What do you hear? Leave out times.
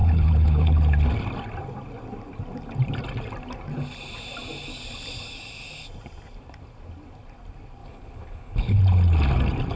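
Scuba diver breathing through a regulator.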